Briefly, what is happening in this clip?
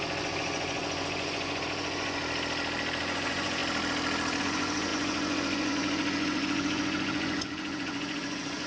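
John Deere 2025R compact tractor's three-cylinder diesel engine idling steadily.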